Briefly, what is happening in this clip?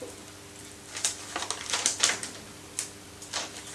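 Kraft paper being folded and pressed by hand on a table.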